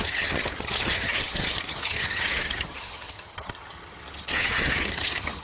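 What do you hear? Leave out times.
Vacuum cleaner sucking coins up off a carpet, the coins clattering and rattling up through the hose in repeated bursts over the steady run of the vacuum.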